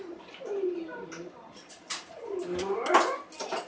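Shiba Inu making drawn-out whining, talk-like calls that slide in pitch: one falls about a second in, and one rises near the end. A few sharp clicks come in the last two seconds.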